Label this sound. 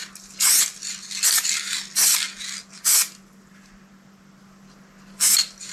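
spray can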